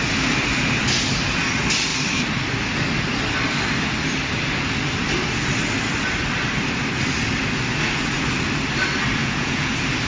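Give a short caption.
Hydraulic bar and pipe bending machine running steadily, its hydraulic power unit giving a continuous noise while it bends threaded bolt rod.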